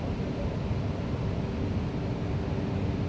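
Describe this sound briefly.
Steady rushing noise of Victoria Falls, a huge waterfall's water thundering down, heard as an unbroken wash of sound.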